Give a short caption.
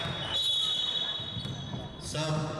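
Basketball being dribbled during a game, with players and spectators calling out and chattering, echoing in a large sports hall.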